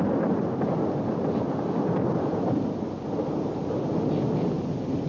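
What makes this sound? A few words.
rumble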